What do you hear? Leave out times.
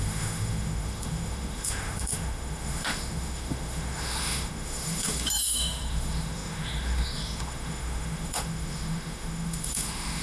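Small metal parts of a Saffa 10 lighter insert being handled and set down on a paper-covered bench: scattered clicks and light taps.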